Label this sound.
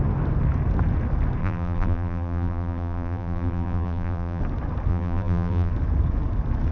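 wind noise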